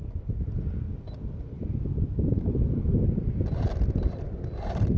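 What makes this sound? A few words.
wind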